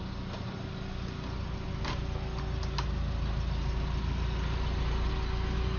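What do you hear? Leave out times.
An engine idling steadily, a low hum of constant tones.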